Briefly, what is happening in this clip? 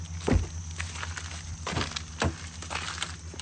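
Footsteps on a gravel and dirt driveway: a few separate steps.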